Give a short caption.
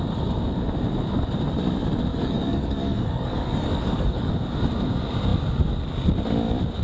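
Dirt bike engines running hard on a trail over a thick low rumble.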